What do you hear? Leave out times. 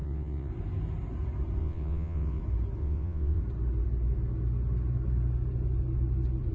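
Steady low rumble of a car driving, tyre and engine noise heard from inside the cabin.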